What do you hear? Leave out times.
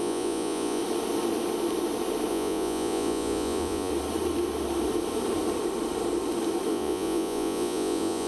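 Steady hiss and hum of a lift-start TIG welding arc on steel, held unbroken as filler rod is fed into the pool.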